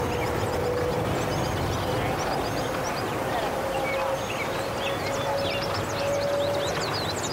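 Outdoor ambience of many small birds chirping throughout, over a faint steady hum that slowly rises a little in pitch.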